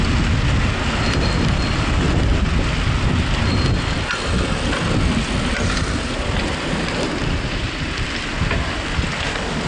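Wind buffeting the microphone as a loud, uneven low rumble, with two sharp clicks, one a little over 4 seconds in and one near 6 seconds.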